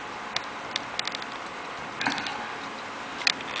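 Steady background hiss with a dozen or so short, sharp ticks scattered irregularly through it, a few coming in quick little clusters.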